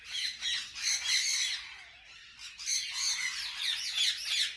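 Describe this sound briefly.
Many caged parrots squawking and screeching at once in a near-continuous, high-pitched chorus.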